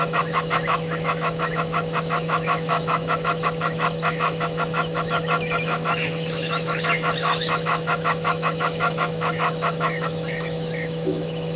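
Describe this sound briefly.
Egyptian geese calling.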